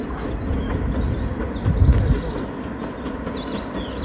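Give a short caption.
Songbirds singing a quick run of chirps and trills over a steady low background.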